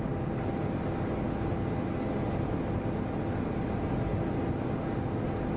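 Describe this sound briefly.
Helicopter in flight heard from inside the cabin: a loud, steady drone of engine and rotor, with a few steady whining tones in it.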